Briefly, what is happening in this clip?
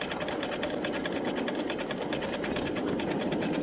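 Inch-and-a-half scale, 7½-inch gauge coal-fired live steam locomotive (a Long Island H-10 2-8-0) running along the track, with a fast, even mechanical clatter from its running gear and wheels.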